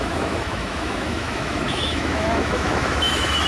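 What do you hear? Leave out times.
Suzuki Access 125 scooter under way, its small single-cylinder engine running under steady road and wind noise as it slows, on the last of its petrol.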